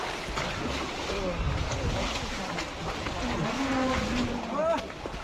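Feet wading and sloshing through shallow, icy stream water in a culvert, a steady wet rushing noise, with short voice calls over it from about three and a half seconds in.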